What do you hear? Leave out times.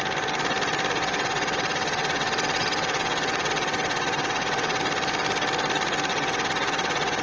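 A steady mechanical hum with a constant whine in it, unchanging throughout, over a background hiss.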